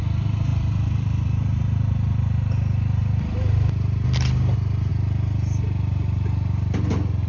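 Motorcycle engine of a Philippine tricycle (motorcycle with sidecar) idling steadily, its pitch rising briefly a little past halfway. Two sharp clicks stand out over it.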